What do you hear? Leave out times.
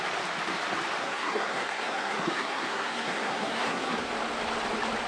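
Shallow stream running through a sandstone slot canyon and splashing down small rock ledges.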